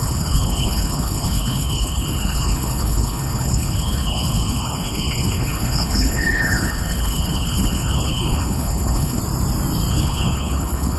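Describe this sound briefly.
Outdoor ambience: a steady high drone of insects.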